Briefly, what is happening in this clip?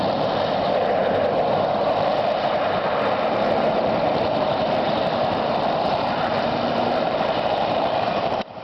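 U.S. Coast Guard MH-60 Jayhawk helicopter running on the ground with its rotors turning: a loud, steady turbine-and-rotor noise.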